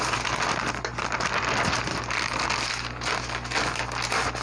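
Sheets of paper rustling and crinkling as they are handled and shuffled close to the microphone, an irregular run of rapid crackles.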